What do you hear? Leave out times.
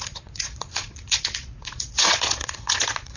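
Wrapper of a Panini Hoops trading-card pack being torn open and crinkled.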